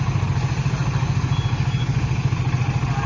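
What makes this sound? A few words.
truck engine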